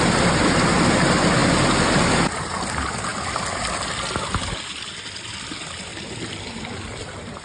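Running water of a mountain stream, a steady rushing that drops abruptly about two seconds in and then fades away.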